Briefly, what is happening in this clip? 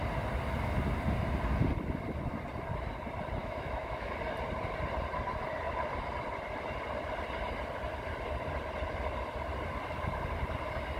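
Freight train wagons rolling past on the rails, a steady rumble with a thin high tone running over it.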